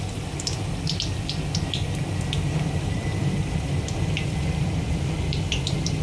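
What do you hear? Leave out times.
Spring rolls deep-frying in hot oil in an iron kadhai: a steady sizzle with scattered crackles and pops.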